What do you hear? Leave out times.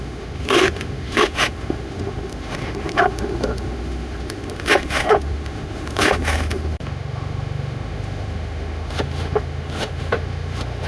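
Knife cutting fresh vegetables such as leeks.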